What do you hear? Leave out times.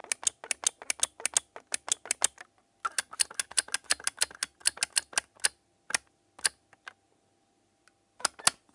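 Plastic rocker switches of a battery-powered twin-panel LED light being flipped on and off with a finger.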